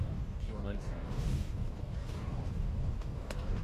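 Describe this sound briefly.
Strong gusting wind buffeting a tent, a heavy low rumble on the microphone.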